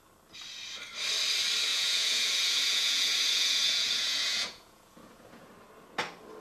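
Sub-ohm vape tank hissing as a hit is drawn through it, with its 0.15-ohm nickel (Ni200) temperature-control coil firing. The hiss starts soft, grows louder about half a second in, holds steady for about three and a half seconds, then cuts off suddenly.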